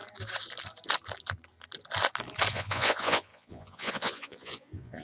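Foil wrapper of a baseball card pack crinkling and tearing as it is ripped open and pulled off the cards: a dense run of irregular crackles that stops about five seconds in.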